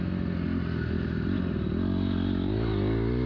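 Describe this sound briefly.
A 2006 Honda CRF250R's single-cylinder four-stroke engine, heard close from on board while riding a motocross track. It revs up and drops back again and again as the throttle is opened and closed through corners and shifts.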